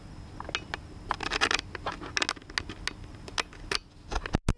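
Handling noise on a GoPro Hero 3 in its open skeleton housing: irregular clicks and taps from fingers on the camera, ending in two heavier knocks about four and a half seconds in.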